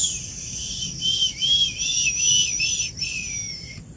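Someone whistling a high, wavering tune of several notes run together, with a few short breaks.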